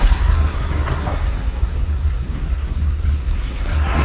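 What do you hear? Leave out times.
Wind buffeting the microphone in a steady low rumble, over sea waves washing against the rocks of the breakwater.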